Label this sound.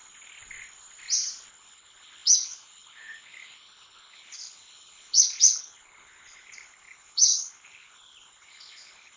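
bird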